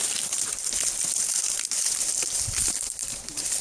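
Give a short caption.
Footsteps of a person and a dog walking through dry logging slash: irregular crackling and snapping of twigs, branches and dry leaves underfoot.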